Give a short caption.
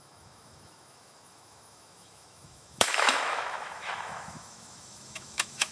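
Steady trilling of insects.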